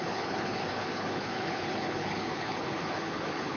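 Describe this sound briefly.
Tractor engine running steadily, a continuous mechanical hum with several steady tones.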